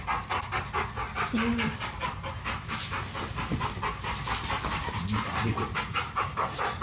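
Labrador retriever panting quickly and evenly, a steady run of short breaths.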